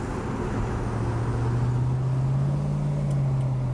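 1972 Chevelle's engine heard from inside the cabin while driving, its note rising in pitch over the first couple of seconds as the car picks up speed, then holding steady over road noise.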